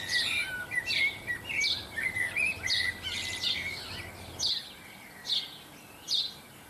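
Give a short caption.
Small garden songbirds chirping and twittering: many short, high, falling chirps.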